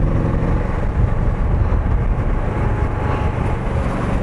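Motorcycle engine running steadily under way, a continuous low drone with road noise.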